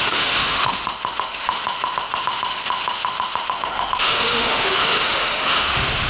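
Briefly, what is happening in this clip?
Rapid semi-automatic fire from a VFC Block II airsoft rifle fitted with an amplifier.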